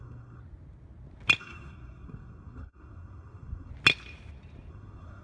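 Two sharp pings of a metal baseball bat hitting a ball, about two and a half seconds apart, each with a short metallic ring.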